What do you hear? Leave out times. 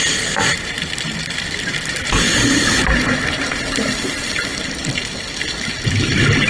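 Scuba diver breathing through a regulator underwater: hissing inhalations alternate with bubbling exhalations in a slow, repeating cycle.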